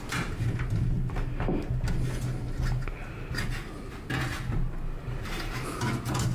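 Scattered clicks, knocks and rubbing as a PC tower case's drive cage and trays are handled and tugged at, the drive bay being hard to free from the chassis.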